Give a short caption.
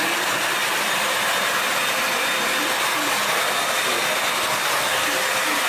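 Vacuum cleaner running steadily: an even rush of motor and air noise with a thin, constant whine.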